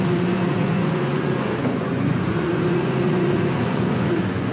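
Forklift engine running steadily at low revs, a steady hum with slight shifts in pitch.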